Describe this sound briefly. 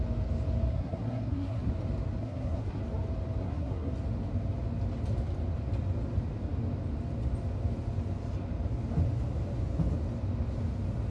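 Seibu 263F electric commuter train running at steady speed, heard from inside the car: a steady low rumble with a constant mid-pitched hum that fades in and out.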